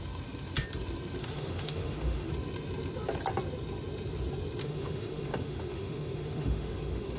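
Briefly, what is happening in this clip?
Light metallic clinks and clatters as a hot sandwich maker is handled and opened and raw pork belly and leek are set into it.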